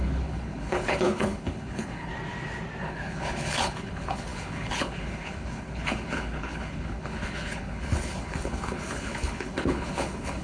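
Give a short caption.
Cardboard packaging being handled and opened: scattered taps, clicks and light scrapes of card and paper as the box seal is cut with a blade and the flaps are pulled open.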